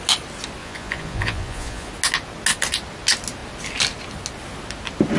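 Long thin metal screws clicking against a hard plastic lid and the plastic housing of a small air pump as they are picked up one by one and fitted into its end cap: a string of light, sharp, irregular clicks, bunched together about halfway through and again near the end.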